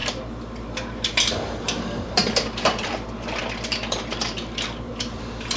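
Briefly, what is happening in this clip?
Serving spoon clinking and scraping in a pot of steamed mussels as the mussels and broth are ladled onto a plate, with irregular clinks of the spoon against the pot and the shells.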